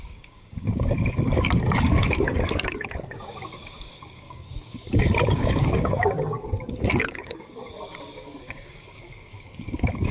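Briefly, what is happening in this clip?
Scuba regulator exhalations heard underwater.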